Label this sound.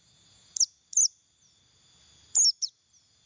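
white-eye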